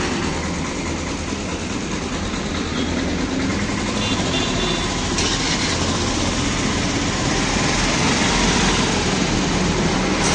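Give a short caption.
Steady street traffic noise.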